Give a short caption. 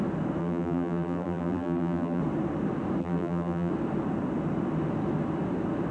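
Steady cabin noise of a twin-engine jet airliner in cruise, heard from inside the cabin: the even drone of the jet engines and rushing air, with a low hum running through it.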